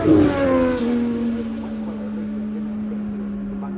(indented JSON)
{
  "title": "Silverstone Circuit, Towcester, UK - british motorcycle grand prix 2021 ... moto two ...",
  "date": "2021-08-27 10:55:00",
  "description": "moto two free practice one ... maggotts ... olympus ls 14 integral mics ...",
  "latitude": "52.07",
  "longitude": "-1.01",
  "altitude": "158",
  "timezone": "Europe/London"
}